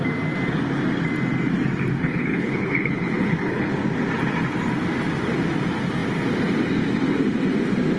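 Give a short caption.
Heavy snow-clearing machinery and trucks running in a steady, loud rumble.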